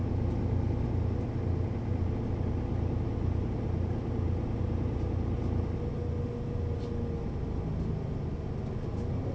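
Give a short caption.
Diesel straight-six engine of a Mercedes-Benz O 530 Citaro city bus running, its pitch shifting slowly up and down with engine speed.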